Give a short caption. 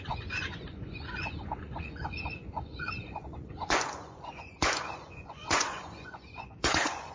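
Ducks quacking in quick, repeated calls.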